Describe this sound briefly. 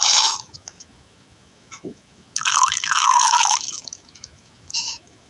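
Liquid pouring in a thin stream from a small nozzle into a plastic bowl, heard as several short splashy bursts.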